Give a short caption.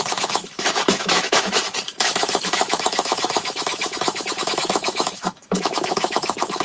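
Handheld plunger pump drawing air out of a vacuum storage bag full of clothes.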